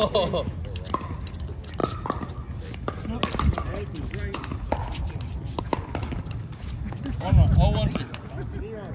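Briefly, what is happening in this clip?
Pickleball paddles striking a plastic ball and the ball bouncing on the hard court: sharp, irregularly spaced pops.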